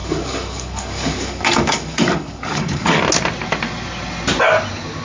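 A dog barking in short, sharp barks: a quick burst about one and a half seconds in, then a few more spaced out toward the end.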